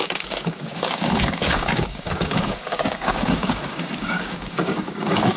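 Footsteps on the rocky floor of a mine tunnel: irregular steps and scuffs at a walking pace.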